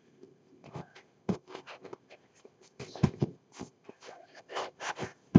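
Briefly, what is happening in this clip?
Pocketknife cutting the packing tape on a cardboard box while the box is handled: a string of short clicks, scratches and cardboard rubs.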